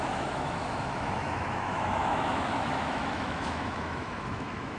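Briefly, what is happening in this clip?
Steady road and engine noise of a car driving.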